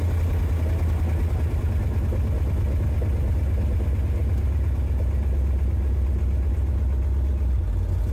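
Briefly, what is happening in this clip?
Dodge Dart hot rod's engine heard from the car as it drives: a loud, steady low drone.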